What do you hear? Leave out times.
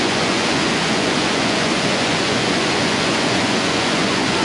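Waterfall plunging into its pool: a steady, unbroken rush of falling water.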